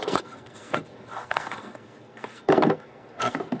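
Cardboard trading-card box being opened and handled: short scrapes and rustles of cardboard, with one louder scrape near the end.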